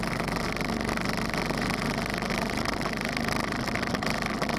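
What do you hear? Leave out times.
Motorcycle cruising at a steady speed: its engine runs under a heavy rush of wind on the bike-mounted microphone.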